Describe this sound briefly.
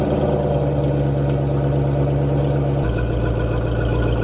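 2003 Mustang Cobra's supercharged 4.6-litre V8 running with a steady low exhaust rumble as the car is reversed slowly.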